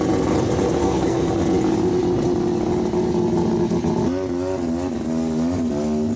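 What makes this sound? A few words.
rotary engine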